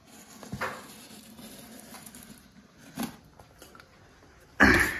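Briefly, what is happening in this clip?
Steel scissors scraping and snipping at packing tape along the seam of a polystyrene ice box, heard as scattered small clicks and scrapes.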